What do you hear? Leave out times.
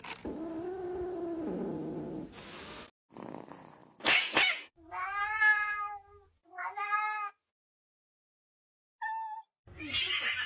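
Domestic cats meowing and yowling.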